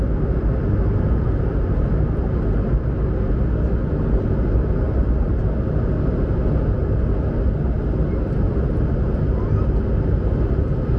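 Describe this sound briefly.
Steady engine and airflow noise of an Airbus A220-100 airliner heard from inside the passenger cabin: an even, deep rumble with no change in level.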